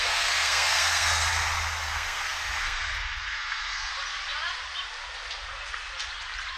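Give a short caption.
Outdoor street ambience.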